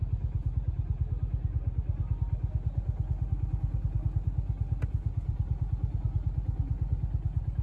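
Honda CB350 RS's single-cylinder four-stroke engine running at low revs, a steady, even beat of about ten pulses a second. A single sharp click about four and a half seconds in.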